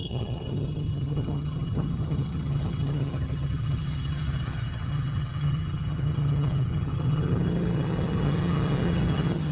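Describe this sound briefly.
KTM RC 390's single-cylinder engine running on the move.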